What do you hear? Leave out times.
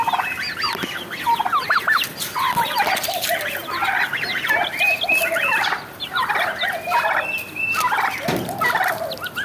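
Poultry calling: small chicks peeping high and fast.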